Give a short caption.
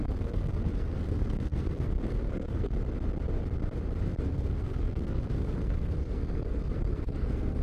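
2017 Harley-Davidson Road Glide Special's Milwaukee-Eight 107 V-twin running steadily at highway cruising speed, heard from the rider's seat with wind and road noise.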